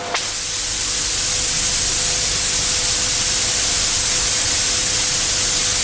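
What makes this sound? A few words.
hiss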